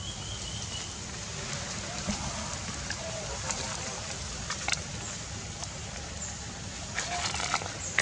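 Scattered crackles and clicks of dry leaf litter as macaques shift about, with a short cluster of crackling near the end, over a steady low background hum.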